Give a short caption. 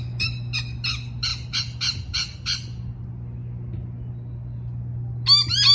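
Rainbow lorikeets screeching in repeated bursts of harsh, shrill calls.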